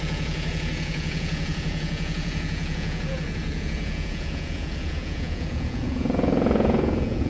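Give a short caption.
Steady low hum of parked city buses running at the kerb.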